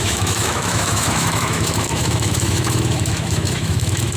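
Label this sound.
plastic bag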